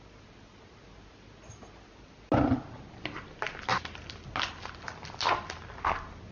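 After a quiet start, plastic cling wrap crackling and snapping in a quick, irregular run of sharp crinkles as it is peeled off sealed takeout food bowls.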